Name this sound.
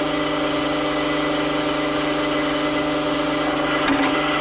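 drill press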